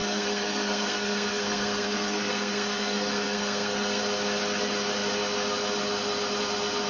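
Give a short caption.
Belt grinder running steadily: its motor and moving abrasive belt give an even hum with a whine and hiss on top, unchanged in level throughout.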